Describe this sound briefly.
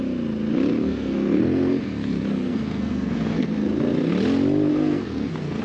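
Racing quad's engine revving up and down over and over as the throttle is opened and closed on an off-road course, with a few short knocks and clatters.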